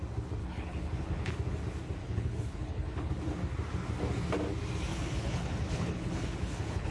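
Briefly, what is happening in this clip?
A steady low rumble like running vehicle engines, with a few light knocks.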